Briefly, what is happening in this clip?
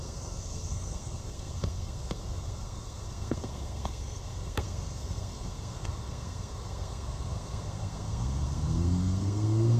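Evening insects chirring in a steady high chorus over the low hum of a car idling.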